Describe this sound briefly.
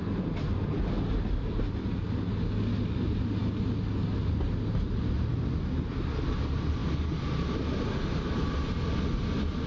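A CPH 'Tin Hare' railmotor under way, its diesel engine running steadily with wheel and rail noise from the moving car.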